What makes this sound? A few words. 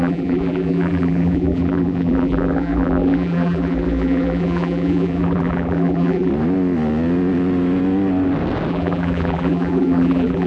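motocross bike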